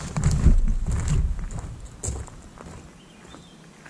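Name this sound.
rifle shot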